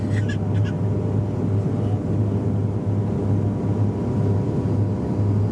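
Cabin noise of a Bombardier Dash 8 Q400's turboprop engines and propellers on final approach with the landing gear down: a steady drone with a strong low hum, heard from inside the cabin.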